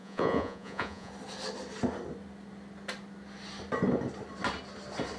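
A steel mixing bowl being scraped out, with a series of sharp metal clanks and scrapes of a utensil against the bowl. A steady low hum runs underneath.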